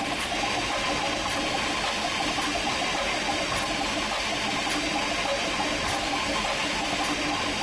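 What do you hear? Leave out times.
Prusa MK4 3D printer printing a Benchy at high speed with input shaping: the stepper motors whir in shifting tones as the print head darts about, over a steady hiss with frequent small ticks.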